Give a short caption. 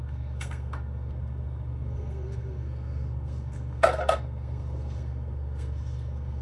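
Plastic toy-kitchen pieces being handled.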